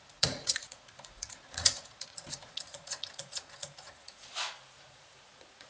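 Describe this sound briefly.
Metal mechanism of a 1932 Remie Scout portable typewriter being worked by hand: scattered sharp clicks and clatter of its levers, ratchet and typebars.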